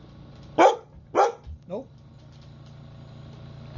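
A dog barking twice, about half a second apart, the loud barks of a dog demanding her walk.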